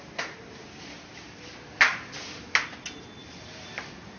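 Sharp metallic clinks and knocks of hand tools on the front axle of an Eicher 364 tractor, five separate strikes, the loudest about two seconds in, some with a short ring.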